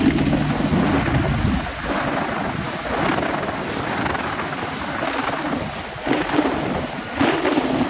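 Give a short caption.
Wind buffeting the microphone and water rushing and splashing past an electric hydrofoil board under way.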